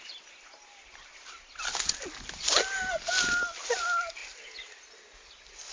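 Leafy crop plants rustling and crackling as they are trampled and handled, with three short, level-pitched calls a little past the middle.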